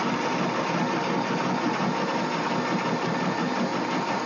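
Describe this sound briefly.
Metal lathe running and turning a very hard metal shaft: a steady machine hum with a fine, rapid rattle and a thin, steady high whine.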